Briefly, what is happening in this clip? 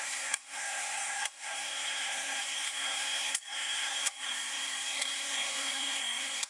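Dirt Devil handheld vacuum's electric motor running with a steady whine while it is hit with a hammer, its plastic housing cracking under the blows.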